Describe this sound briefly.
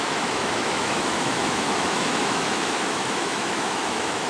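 Steady rush of surf breaking on a sandy beach.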